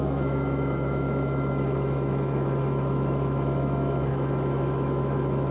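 Komatsu PC128 excavator's diesel engine and hydraulics running at a steady pitch, heard from inside the cab while the boom and bucket are worked, with a brief knock near the end.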